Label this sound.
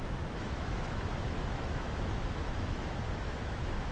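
waterfall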